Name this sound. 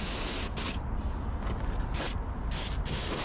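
paint sprayer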